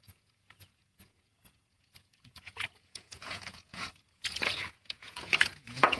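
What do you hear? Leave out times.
A net emptied into a plastic basin.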